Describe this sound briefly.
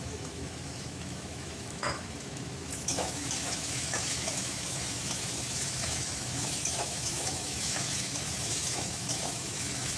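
Cabbage, pea and potato curry sizzling as it is fried down in a metal kadai, with a steel spatula scraping and clicking against the pan as it is stirred.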